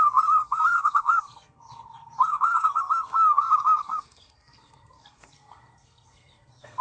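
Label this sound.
zebra dove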